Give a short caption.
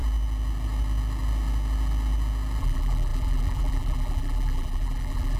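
Flight Design CTLS's Rotax 912 four-cylinder engine and propeller heard inside the cockpit in flight: a loud, steady drone with a low rumble and an even hum that holds constant.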